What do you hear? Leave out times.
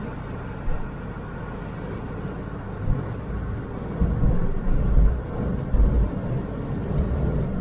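Steady road and engine noise of a car cruising on an expressway, heard from inside the car.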